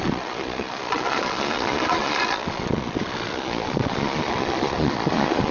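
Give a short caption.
Sea waves washing against the rocks of a jetty, with wind rushing over the microphone. A few scattered knocks.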